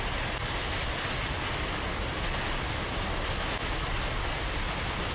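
White water pouring out of a dam outlet in a steady, loud rush of noise.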